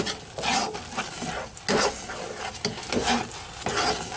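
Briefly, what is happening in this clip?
A spoon stirring and scraping thick rice-and-egg porridge in a pot, with frequent clinks and scrapes against the pot's sides.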